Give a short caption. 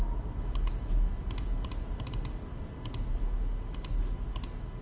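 Computer keyboard keystrokes and clicks, irregular and often in pairs or small clusters, over a faint steady hum.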